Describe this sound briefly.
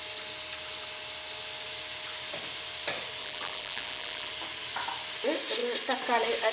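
Onions and green chillies frying in an open pressure cooker, stirred with a wooden spatula that scrapes and knocks against the metal pot.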